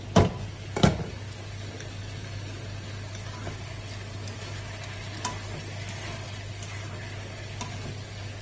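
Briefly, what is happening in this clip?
Chopped vegetables sizzling and frying in a non-stick frying pan while being stirred with a spatula, over a steady low hum. A few sharp knocks of the spatula on the pan stand out.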